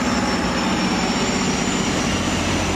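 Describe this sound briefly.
Orion VII hybrid-electric city buses pulling away from a stop: a steady engine and traffic rumble with a whine from the electric drive that rises and falls in pitch as the buses accelerate.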